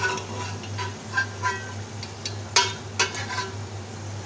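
A metal slotted spoon clinking and scraping against aluminium cooking pots as boiled beef is lifted out of the yakhni stock into the onion and chilli masala. There is a string of short ringing clinks, the loudest two about three seconds in, over a low steady hum.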